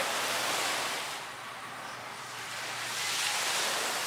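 Small waves washing onto a sandy beach, with wind on the microphone: a steady rush that thins about one and a half seconds in and swells again near the end.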